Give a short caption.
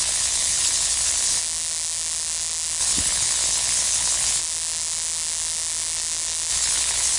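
Steady electrical hiss with a low hum running underneath, from a noisy audio mixer and microphone chain: the unwanted noise being chased down in the setup.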